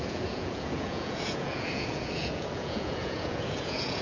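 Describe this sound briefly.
Steady background noise of a shopping-mall concourse heard while walking: a constant rushing hum with faint higher sounds now and then.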